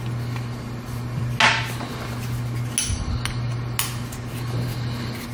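Steel Allen wrench clinking against the metal parts of a knife sharpener during assembly: three sharp metallic clicks about a second apart, the first and loudest with a short ring.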